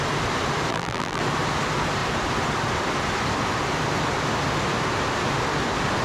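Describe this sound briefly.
Heavy rain falling in a steady downpour, with runoff pouring off a roof edge in a thick stream. The sound stays even throughout, with no thunder claps.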